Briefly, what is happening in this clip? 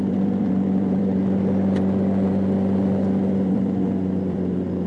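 Car engine and road noise heard from inside the cabin while driving at steady speed. The engine note holds steady.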